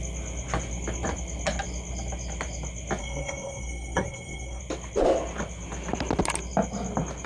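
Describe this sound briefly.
Scattered clicks and knocks of a plastic switch-and-outlet wiring device being handled and its terminal screws worked with a screwdriver as a wire is connected. A steady high-pitched drone runs underneath.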